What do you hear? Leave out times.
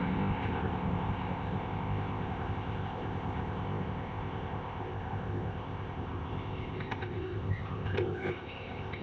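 Diesel engines of a working Hyundai excavator and an idling tractor running steadily with a low drone.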